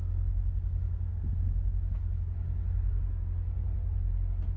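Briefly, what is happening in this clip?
Detroit Diesel engines of a large Hatteras motor yacht idling at the dock: a steady low rumble with a fast flutter and a couple of faint ticks.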